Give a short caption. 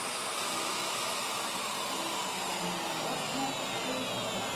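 CNC router spindle and its dust collection running steadily as a V-bit carves a pine panel.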